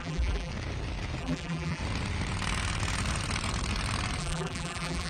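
Chopper motorcycle's V-twin engine running loud and steady as it is ridden at road speed, cutting in suddenly with a dense low rumble.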